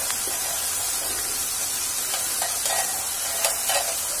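Green brinjal pieces sizzling steadily in hot oil in a kadai, with a few light clicks in the second half.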